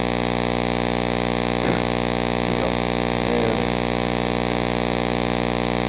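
Steady electrical mains hum, a buzz of many even overtones with a hiss over it, with only a couple of faint brief sounds about two and nearly four seconds in.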